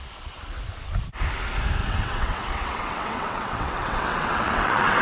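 Wind buffeting the microphone outdoors, with a low rumble and a rushing noise that swells over several seconds and then cuts off suddenly near the end.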